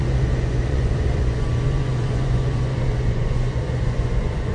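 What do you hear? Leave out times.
Dennis Trident double-decker bus on the move, heard from inside the passenger saloon.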